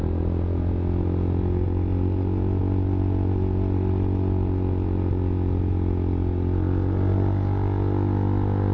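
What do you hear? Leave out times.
Single-cylinder four-stroke motorcycle with a Yoshimura R11 racing exhaust, running under way. Two recordings of the same exhaust are laid over each other so the single sounds like a twin-cylinder.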